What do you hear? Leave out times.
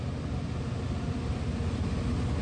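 Class 66 diesel-electric freight locomotive.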